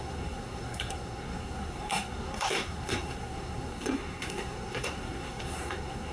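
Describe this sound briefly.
Snow crab legs being eaten close to the microphone.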